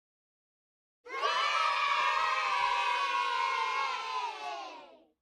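A group of children cheering and shouting together for about four seconds, starting just over half a second in. Their voices slide slightly down in pitch, and the cheer ends with a brief fade.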